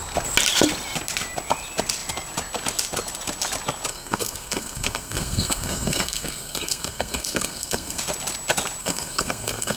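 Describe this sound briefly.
Hooves of a walking foal and a man's shoes stepping on loose gravel: an uneven run of steps.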